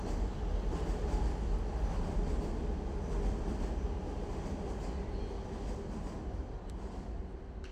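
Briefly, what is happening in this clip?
Elevated subway train passing overhead on the steel elevated structure.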